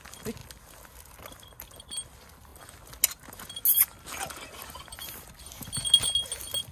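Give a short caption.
Footsteps on dry, stony dirt and a loaded wheelbarrow rolling over the rough ground, an uneven run of small knocks and scuffs.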